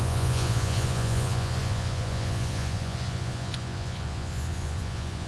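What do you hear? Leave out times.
Amtrak Pacific Surfliner bilevel passenger cars rolling past at close range: a steady low rumble that slowly fades.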